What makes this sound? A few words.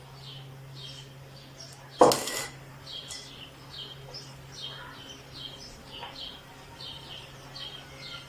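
spray can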